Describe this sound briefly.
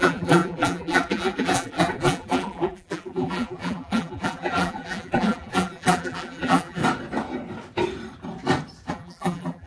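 Rasp or file cutting a hickory axe-handle blank in quick repeated strokes, with a few short pauses.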